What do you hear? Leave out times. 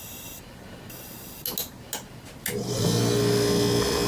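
A few sharp clicks.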